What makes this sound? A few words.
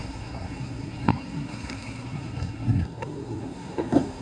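circuit board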